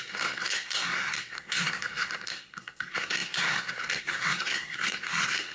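Toy spin-art machine spinning a paint card in its plastic bowl: a steady motor hum under quick, irregular plastic clicking and rattling.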